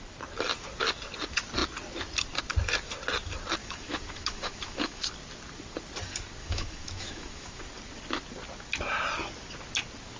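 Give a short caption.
A person chewing food close to the microphone: an irregular run of wet mouth clicks and smacks.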